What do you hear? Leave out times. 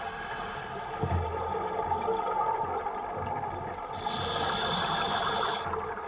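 Scuba diver breathing through a regulator underwater.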